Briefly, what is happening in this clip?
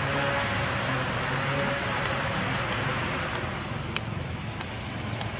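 Outdoor background: a low murmur of distant voices, with a few faint short chirps and scattered high ticks.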